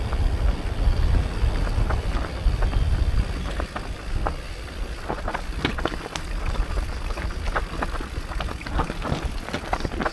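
Mountain bike riding fast down a rough dirt singletrack, heard from a handlebar-mounted camera. A heavy wind rumble on the microphone fills the first few seconds, then many sharp clicks and knocks as the bike clatters over the bumpy ground, until it goes quieter just before the end.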